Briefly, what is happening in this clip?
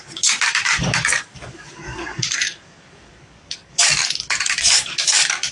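Aerosol spray paint can hissing in several short bursts as paint is sprayed along the edge of a hand-held paper mask.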